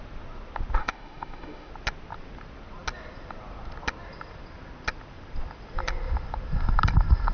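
Sharp ticks at a steady pace of about one a second, with fainter scattered knocks between them and a few dull thumps near the end.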